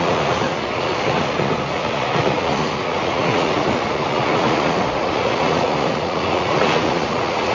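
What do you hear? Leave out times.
JR Freight container train passing close by, hauled by an EF210 electric locomotive.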